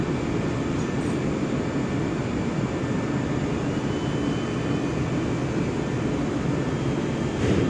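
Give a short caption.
HDPE blown-film extrusion line running during start-up.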